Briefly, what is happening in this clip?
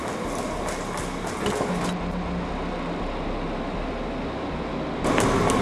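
Steady rumble of an underground S-Bahn station with scattered clicks.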